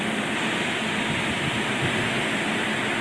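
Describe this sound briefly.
Electric arc welding on a steel solar-panel mounting structure.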